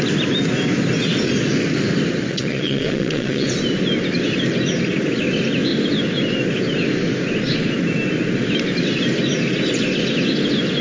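Outdoor ambience: a steady low rumble of background noise with many small birds chirping throughout.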